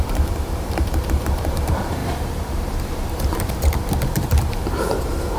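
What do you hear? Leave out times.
Typing on a laptop keyboard.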